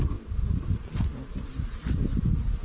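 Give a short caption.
Bees buzzing close by, the buzz swelling and fading as they fly past, with a few light clicks.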